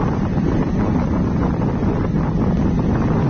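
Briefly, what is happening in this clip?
Steady rain and traffic on a wet road: an even rushing noise that doesn't let up.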